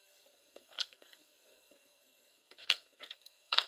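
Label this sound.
stepper motor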